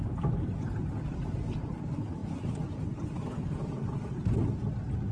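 Small boat's outboard motor running slowly, with wind on the microphone. One loud knock near the end.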